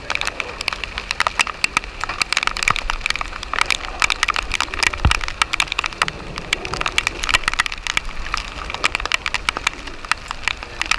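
Storm rain pelting a sailboat and the microphone: a loud, dense, irregular patter of drops.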